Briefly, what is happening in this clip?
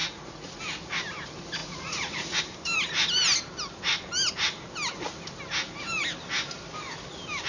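Birds calling: a busy, continuous run of short, harsh chirps and calls, many of them quick pitch sweeps, overlapping from several birds.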